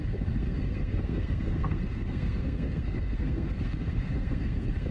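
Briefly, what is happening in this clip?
Steady low rumbling noise of shrimp simmering in a covered pan on a cooktop, with a faint steady whine above it.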